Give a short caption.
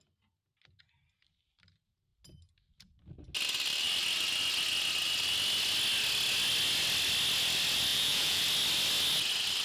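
Stihl chainsaw running at high revs while cutting a wooden post, its pitch wavering slightly under load.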